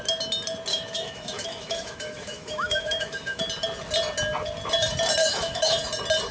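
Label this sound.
sheep bells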